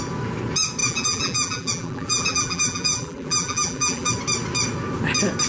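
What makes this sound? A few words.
squeaky toy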